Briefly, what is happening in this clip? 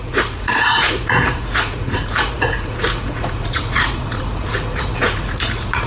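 Crisp raw vegetables, including fresh cucumber, bitten and chewed close to the mouth.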